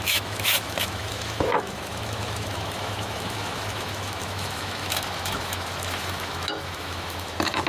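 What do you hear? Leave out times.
Lemon zest being grated on a fine rasp grater.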